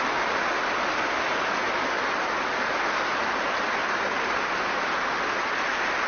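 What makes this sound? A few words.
applause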